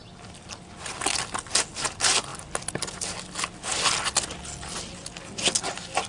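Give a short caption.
Sole-less, soaked leather ankle boots scuffing and squelching on wet paving stones as they are trodden about.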